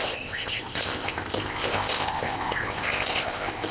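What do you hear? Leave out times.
Water poured from a bucket into a large metal stockpot, splashing and trickling in over several pours with short splashes between them.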